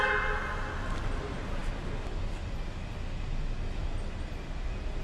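A car horn toots for about a second and a half at the start, sounding in a parking garage, followed by a steady low rumble of car engine noise.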